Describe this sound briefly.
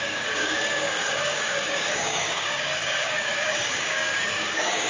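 WLtoys V333 quadcopter's four motors and propellers running steadily as it hovers low, a high whine over a rush of air from its strong downdraft.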